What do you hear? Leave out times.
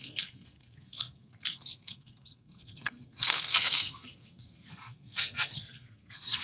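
Hands working a slab of bacon at the kitchen sink: crinkling and tearing of its plastic wrap, and rough rubbing and scraping as the meat is scrubbed with salt.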